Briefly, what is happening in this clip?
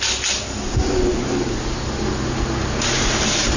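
Cordless drill-driver running steadily, backing out the screws that hold a standing fan's motor housing together.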